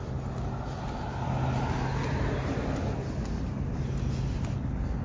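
Steady low rumble of motor traffic on the adjacent road, with a constant low engine hum and a slight swell about one and a half seconds in.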